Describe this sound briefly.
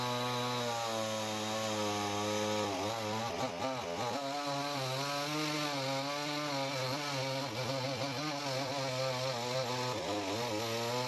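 Two-stroke gasoline chainsaw cutting through a large log, its engine pitch wavering up and down as the chain bites into the wood.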